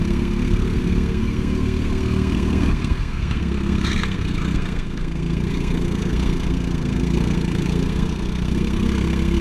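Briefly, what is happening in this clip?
Go-kart engine running at speed through a lap, its pitch rising and falling with the revs as the kart accelerates out of corners and slows into them, over a steady low rumble.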